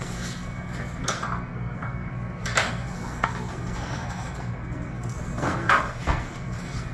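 A fishing rod being slid into PVC pipe coupler holders screwed to a garage door, with scraping and a few knocks against the door panel, the loudest near the end. A steady low hum sounds underneath.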